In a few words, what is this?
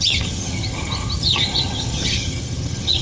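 bird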